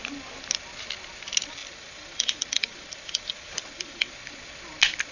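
Small plastic clicks and ticks as the camper shell of a die-cast Dodge Ram 1500 toy pickup is worked at by hand. One sharp snap about four and a half seconds in comes as the camper comes free.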